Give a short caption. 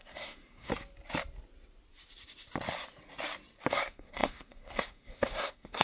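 Food-preparation handling: irregular sharp knocks and clicks.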